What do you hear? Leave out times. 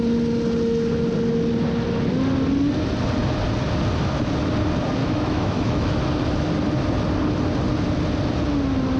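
Sky Surfer 3 RC plane's electric motor and propeller whining in flight, heard from a GoPro strapped to the plane, over a steady rush of wind.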